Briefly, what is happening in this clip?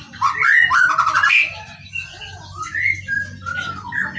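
Young male white-rumped shama (murai batu) singing a varied run of quick chirps and short whistled notes.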